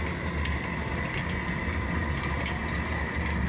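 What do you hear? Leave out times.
Pakora batter deep-frying in hot ghee in an iron karahi: a steady sizzle with scattered small pops and crackles, over a low steady rumble.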